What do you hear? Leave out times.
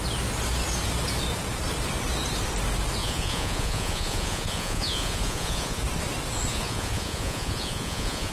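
Outdoor park ambience.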